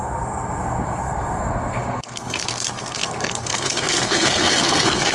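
Wood pellets poured into the firebox of a titanium wood stove: a dense, rattling patter of many small pellets striking the thin metal, starting about two seconds in, building and then easing off near the end. Before it there is a steady outdoor hiss with a faint high tone.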